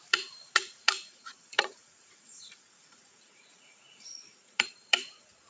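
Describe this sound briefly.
Sharp knocks of a hand tool striking and cutting into green bamboo poles, in short clusters with pauses between, over birds chirping in the background.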